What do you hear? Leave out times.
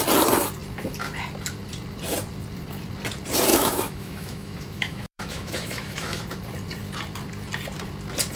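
Someone eating.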